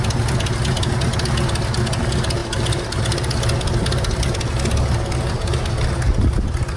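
Airboat engine and propeller running steadily.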